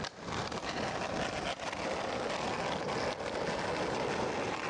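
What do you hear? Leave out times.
Skateboard doing a long 50-50 grind along a concrete curb: a continuous rough scraping roar of the metal trucks on the curb edge, mixed with wheels rolling on asphalt.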